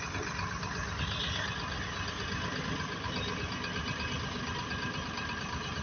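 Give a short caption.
Diesel engines of a Powertrac Euro 50 tractor and a JCB backhoe loader running steadily.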